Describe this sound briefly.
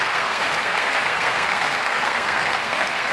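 Large auditorium audience applauding steadily.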